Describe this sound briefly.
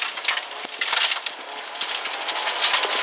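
Dirt and gravel pelting the underside and wheel wells of a Dodge Neon SRT-4 rally car at full race pace in a dense, irregular rattle of sharp hits, heard from inside the cabin over the noise of its turbocharged 2.4-litre four-cylinder engine running hard.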